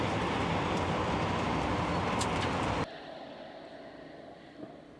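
Loud steady rushing roar of wind and road noise from the Rimac Nevera electric hypercar at speed, with no engine note, cutting off abruptly about two and a half seconds in. After that the car is heard faintly, fading away as it runs off down the drag strip.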